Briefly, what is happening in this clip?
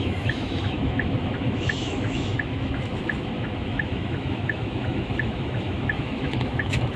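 Steady road and engine noise heard inside the cabin of a car cruising on a motorway.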